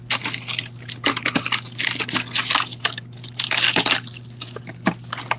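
Strands of Czech glass beads clicking and rustling as they are pulled from clear plastic tubs and laid into a small plastic tray: an irregular run of short clicks and crinkles.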